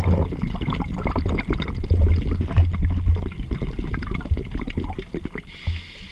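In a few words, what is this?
scuba bubbles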